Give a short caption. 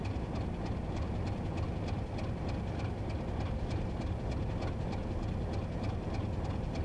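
81 class diesel-electric locomotive hauling a loaded ore train, its diesel engine running under power with a steady, heavy low rumble as the train comes slowly on.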